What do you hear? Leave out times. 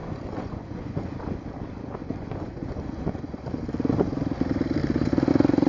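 Dirt bike engine running while riding, its note swelling and easing several times with the throttle.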